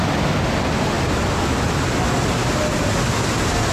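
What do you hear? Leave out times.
Steady rush of a waterfall cascading over rocks in full rainy-season flow.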